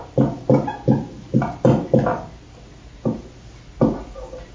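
Dry-erase marker writing on a whiteboard: a quick run of short strokes over about two seconds, then two more spaced out as the writing finishes.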